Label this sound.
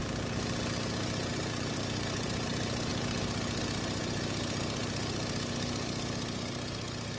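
light aircraft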